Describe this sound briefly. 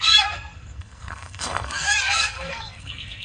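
Farmyard poultry calling.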